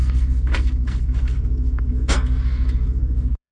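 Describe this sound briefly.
Paper instruction sheets rustling as they are handled and turned, in several short bursts, over a steady low hum.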